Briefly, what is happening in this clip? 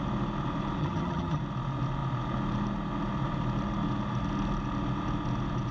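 Engine and propeller of a RANS S-7S light aircraft running steadily in flight, heard from inside the cockpit.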